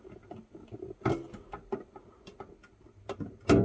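Hands handling a shrink-wrapped cardboard box: scattered light ticks and crinkles, with a louder knock a little before the end.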